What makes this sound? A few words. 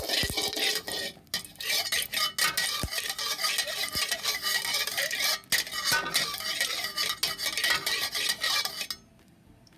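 spatula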